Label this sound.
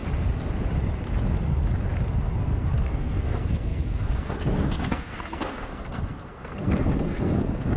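wind noise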